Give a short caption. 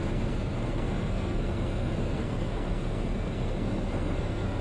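Loud, steady road, wind and engine noise of a vehicle travelling at highway speed.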